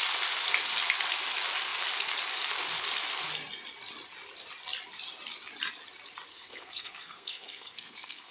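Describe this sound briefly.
Onions dropped into hot oil with whole spices, frying in a pan.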